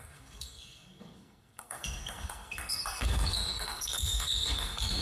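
Table tennis rally: the ball clicks sharply, in quick succession, off the bats and the table, starting about one and a half seconds in.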